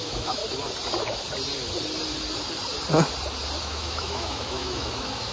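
Shallow rocky mountain stream running steadily, with a steady high insect drone and faint distant voices; one short knock stands out about two and a half seconds in.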